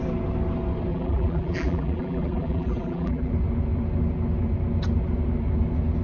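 Bus running, heard from inside the passenger cabin: a steady low rumble of engine and road with a constant hum, and a couple of brief clicks or rattles.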